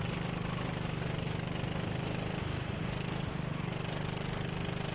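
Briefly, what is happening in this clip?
Go-kart engine running hard under the driver, heard from on board, its pitch slowly rising as the kart speeds up along the straights and falling back as it slows for the corners.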